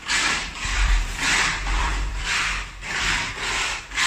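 A steel spatula scraped in repeated strokes across a wall's decorative paint coating, about two strokes a second.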